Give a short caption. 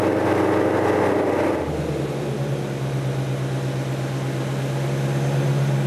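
2021 Shelby GT500's supercharged 5.2-litre V8 just after a cold start, running at high revs.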